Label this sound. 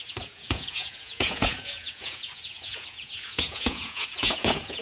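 punching bag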